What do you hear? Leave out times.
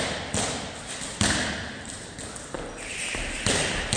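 Several irregular heavy thuds, each ringing out with a long echo in a large gym hall.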